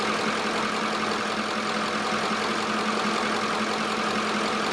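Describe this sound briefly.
A 1995 Ford E-350's 7.3 L Power Stroke turbodiesel V8 idling steadily. It is running on a swapped-in known-good injector driver module, which shows the van's crank-no-start came from a failed injector driver module.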